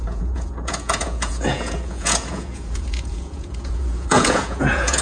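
Hand socket ratchet clicking in short irregular runs while a bolt on the engine's oil pan is loosened, with a sharper metal knock about four seconds in.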